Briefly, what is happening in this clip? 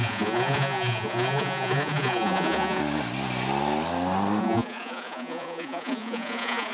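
Rally car engines at full throttle on a tarmac stage. First a car approaches and accelerates hard, climbing through the gears with quick upshifts.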